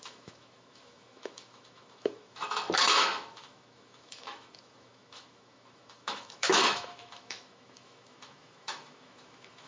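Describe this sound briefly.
Hands working an electrical cable and tools inside a sheet-metal fluorescent light fixture: irregular clicks, taps and rustles, with about four louder scrapes spread through.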